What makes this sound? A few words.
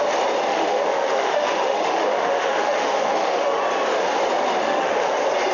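train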